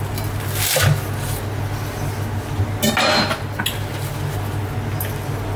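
Hands handling food on a wooden cutting board: a short knock about half a second in, then a louder scrape and clatter around two and a half seconds in as lettuce scraps are gathered off the board, with a small click just after. A steady low hum sits underneath.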